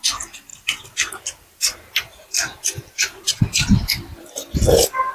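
Close-up eating sounds: chewing with a quick irregular series of wet mouth clicks and lip smacks, then slurping noodle broth from a spoon in two louder bursts, the second near the end.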